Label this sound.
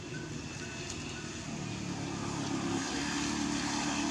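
vehicle engine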